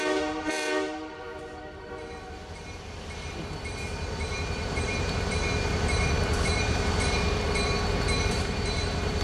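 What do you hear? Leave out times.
Diesel locomotive air horn sounding long blasts for the grade crossing.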